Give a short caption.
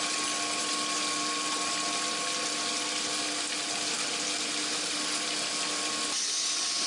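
Flextech two-spindle glass corner grinding machine running with a steady hiss and faint steady humming tones.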